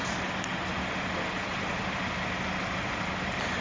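Steady motor-vehicle noise at an even level, with a low hum running under it and a brief click about half a second in.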